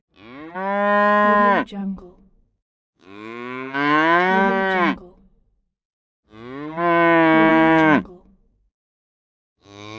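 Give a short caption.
Cattle mooing.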